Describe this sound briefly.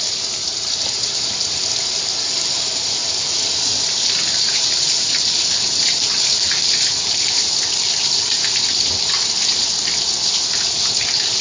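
Water spray at a car wash, a steady hiss with many small spatters of water striking throughout.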